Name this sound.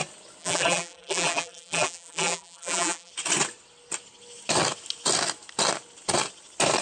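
hand tool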